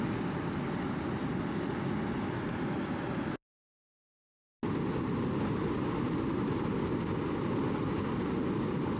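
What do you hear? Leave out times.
Fast floodwater rushing steadily over a flooded low-water road crossing and spilling off its downstream edge.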